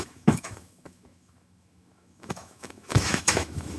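Footsteps and camera handling: scattered light knocks and clicks, a short quiet gap about a second in, then more knocks and a sharper one near the end.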